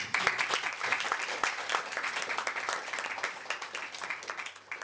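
A small group of people applauding, dense hand clapping that thins out and fades away near the end.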